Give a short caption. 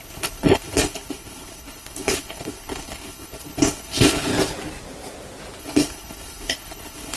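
Headset packaging being worked open by hand.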